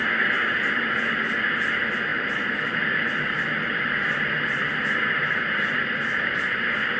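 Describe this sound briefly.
Steady rushing roar of the Super Heavy booster's 33 Raptor methane rocket engines during ascent.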